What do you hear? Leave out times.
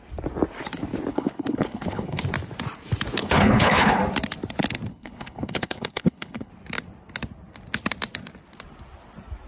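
Kindling fire in a steel fire ring crackling, with many sharp pops and snaps.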